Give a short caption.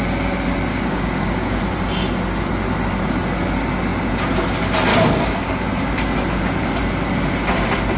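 Komatsu PC200-7 excavator's diesel engine running steadily under working load.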